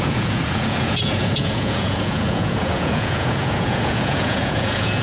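Steady street-traffic noise from a car driving in town, with the hum of motorcycle and vehicle engines running close by.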